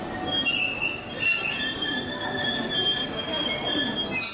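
281-series Haruka limited express EMU braking to a stop, its wheels and brakes squealing in several high, shifting tones over a low rumble.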